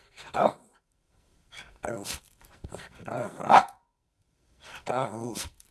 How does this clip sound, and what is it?
While I was trying to record other sounds my Yorkshire Terrier came in and got right in front of the microphone. I enticed her to bark. Funny thing is that she often will sneeze when I give her the bark command. This file is a bit of both.